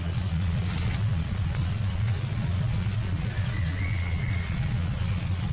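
Steady high-pitched insect chorus droning without a break, over a constant low rumble.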